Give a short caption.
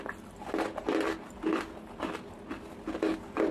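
Close-miked chewing of chalk lumps.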